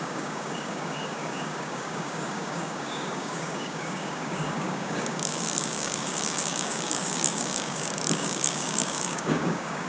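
Steady rush of creek water and wind on the microphone, with a few faint high chirps. About halfway through, a rough, high-pitched rasp comes in, lasts about four seconds and stops, followed by a brief soft knock.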